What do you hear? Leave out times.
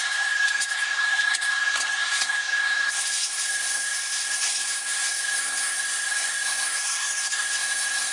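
Table saw running steadily under power, a constant loud motor-and-blade noise with a steady high whine.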